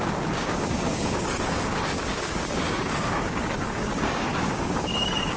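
Strong storm wind blowing hard against the phone's microphone: a loud, steady rush of noise.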